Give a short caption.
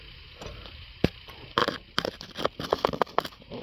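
Irregular crunching, scraping clicks and knocks over a steady hiss.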